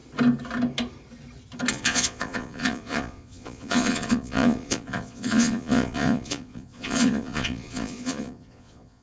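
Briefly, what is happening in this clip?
Ratcheting wrench clicking in quick bursts, stroke after stroke with short pauses, as it turns a brass valve fitting on boiler piping.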